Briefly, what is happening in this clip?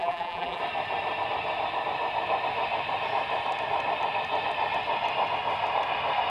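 A model steam locomotive and its freight cars running on model railroad track: a steady mix of motor hum and wheel clatter on the rails, growing a little louder and softer as the train moves along.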